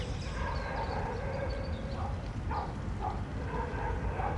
Dg. 2a Sur, Bogotá, Colombia - Conjunto residencial Banderas
This place is a residential complex located in the town of Kennedy, it is a stratum 3 neighborhood. This place has a calm atmosphere, with many birds around, a water fountain, cars and dogs barking and from time to time people talking.
This audio was recorded at 4 in the afternoon, using the shure vp88 microphone and a Focusrite 2i2 interface.